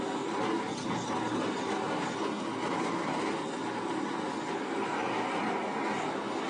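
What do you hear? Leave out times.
Handheld gas torch flame blowing steadily onto shaving foam: a continuous rushing hiss with faint crackling through it.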